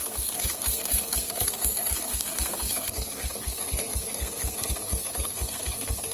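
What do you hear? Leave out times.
Half-scale Case 65 HP steam traction engine running at a steady speed.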